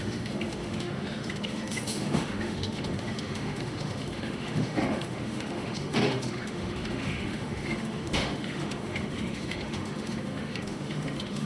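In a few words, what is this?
touchscreen tap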